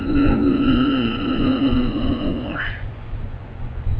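A person humming one long closed-mouth "mmm", its pitch sliding slowly down before it stops about three seconds in.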